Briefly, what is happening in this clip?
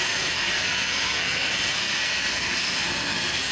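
Oxy-fuel cutting torch running with a steady loud hiss while it heats and cuts galvanized sheet steel.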